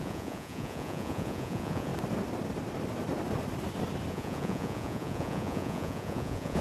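Wind buffeting the microphone, a steady low rumble with a couple of stronger gusts near the end.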